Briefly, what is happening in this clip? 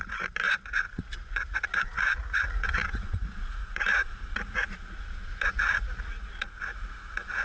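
Twin outboard motors of a rigid inflatable dive boat running, muffled, with wind and repeated knocks and scrapes of handling on the camera.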